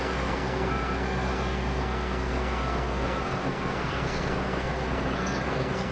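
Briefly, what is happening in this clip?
Steady engine hum of airport apron traffic.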